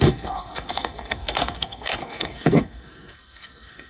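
A few sharp plastic clicks and knocks from a JVC Mini-DV camcorder being handled as its lens cap is fitted over the lens.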